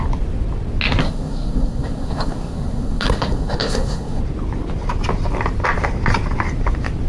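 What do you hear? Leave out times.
Plastic toy construction-kit parts and a plastic toy screwdriver being handled: scattered clicks and knocks.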